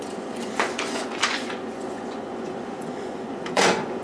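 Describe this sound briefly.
Plastic vitamin C jar being handled, with two light clicks.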